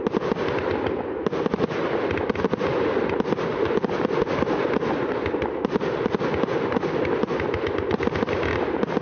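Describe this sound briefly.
Professional aerial fireworks display: shells bursting in quick, continuous succession, with no break.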